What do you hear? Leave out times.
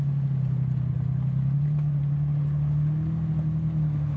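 An off-road 4x4's engine running under load.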